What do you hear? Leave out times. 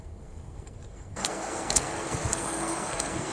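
Car and traffic noise: a low rumble.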